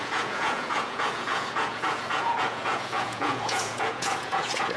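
A dog panting hard in quick, even breaths, about three a second.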